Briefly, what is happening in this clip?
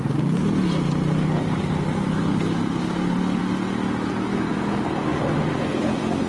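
A motor vehicle engine running on the road.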